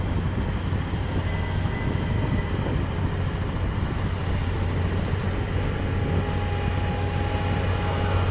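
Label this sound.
diesel engine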